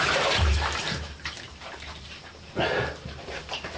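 Wet squishing and rubbing as shampoo lather is worked into a soaked cat's fur by hand in a bathtub. It is loudest in the first second and a half, then quieter.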